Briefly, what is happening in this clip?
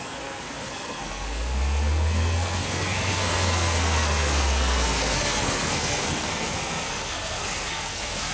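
Vehicles driving through deep, fast-flowing floodwater at a ford.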